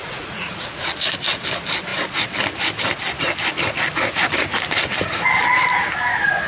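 A large knife scraping scales off a whole fish on a wooden block: faint, fast, rhythmic scrapes, about five a second, starting about a second in and stopping after about four seconds. Near the end a brief pitched call sounds in the background.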